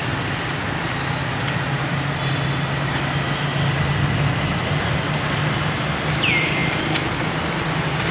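Steady low mechanical hum over outdoor background noise, like a motor running nearby. A single short, high, falling chirp comes about six seconds in.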